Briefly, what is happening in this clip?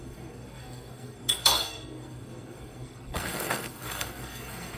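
Metal cookware clanking.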